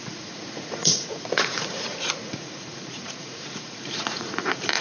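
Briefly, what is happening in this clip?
A plastic toy-putty container and its packaging being handled and pried at while trying to get it open.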